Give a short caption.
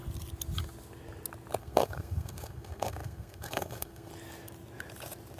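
Scattered clicks, crackles and scrapes of hand tools being handled on a vinyl roof membrane while a core-sample hole is marked and set up, over a faint steady hum.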